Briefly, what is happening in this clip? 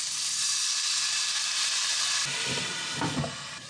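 Pieces of pollock roe sizzling in hot oil in a frying pan.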